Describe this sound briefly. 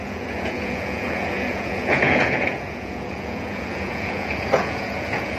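Diesel engine of a John Deere hydraulic excavator running steadily while it digs and scoops earth.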